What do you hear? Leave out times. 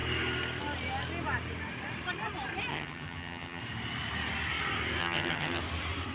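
Roadside traffic: motor vehicle engines running and passing, with a steady low hum, and people's voices in the background.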